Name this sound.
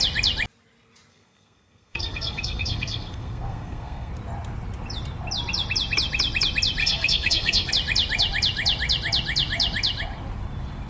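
bird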